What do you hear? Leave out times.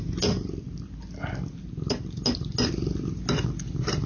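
Domestic cat eating wet paté cat food from a ceramic bowl: wet chewing and licking with many irregular sharp clicks and clinks against the bowl.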